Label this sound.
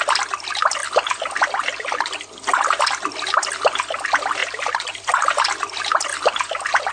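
water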